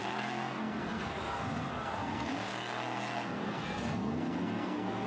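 Monster truck engine revving up and falling back several times in a row, its pitch swinging up and down with each burst of throttle.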